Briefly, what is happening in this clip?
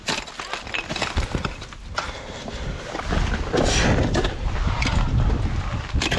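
Ice tool picks swung into and chopping at waterfall ice.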